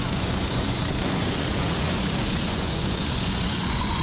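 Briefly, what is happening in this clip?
Racing go-kart engine noise, loud and steady.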